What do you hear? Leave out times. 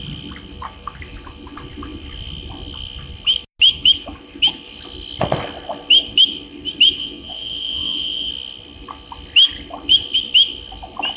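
A night insect chorus: crickets trilling in a fast, even, high pulse.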